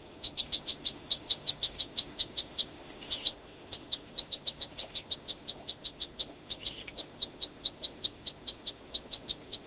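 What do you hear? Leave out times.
Wildlife ambience.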